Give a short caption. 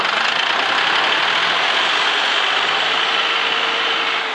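John Deere 5055E tractor's three-cylinder turbo diesel idling steadily, heard close to the engine bay, with a dense, rapid diesel clatter.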